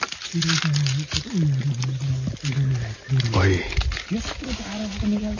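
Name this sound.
human grunting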